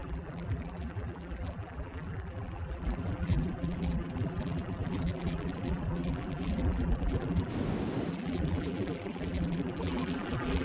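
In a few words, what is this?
river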